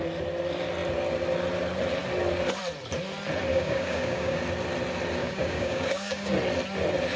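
Electric hand blender running as it coarsely grinds green chutney (mint, coriander, garlic, chilli) in a plastic beaker. The motor starts suddenly just after the start and runs steadily, its pitch sagging briefly a couple of times as the blades take up the herbs.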